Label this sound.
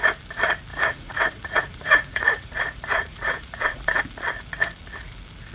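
screw thread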